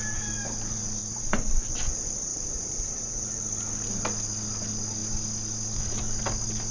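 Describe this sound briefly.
Steady, high-pitched chorus of insects, with a low steady hum underneath and scattered faint clicks.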